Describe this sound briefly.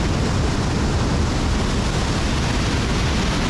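The American Falls at Niagara crashing onto the rocks close below: a loud, steady rush of falling water.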